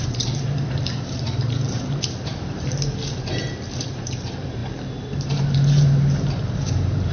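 Close-up eating sounds: fingers working rice with a wet poppy-seed paste and chewing, giving many small, wet, sticky clicks over a steady low hum.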